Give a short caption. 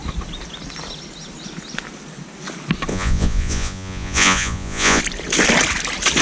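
A hiker's footsteps on a dirt trail.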